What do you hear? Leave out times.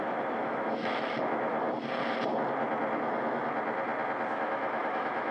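JRC NRD-545 shortwave receiver's speaker giving out a steady, noise-like signal on 13,230 kHz in AM mode, which sounds like a jamming signal.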